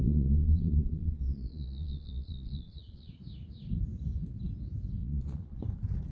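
Low rumble of distant thunder, swelling at the start and again near the end. About a second in, a bird gives a quick trill of about ten notes falling in pitch.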